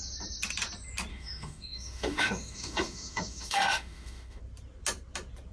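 Torque wrench ratcheting on the front fork clamp bolts of a Harley-Davidson Road King being tightened to 45 newton meters: a run of irregular sharp clicks with a few louder metal knocks.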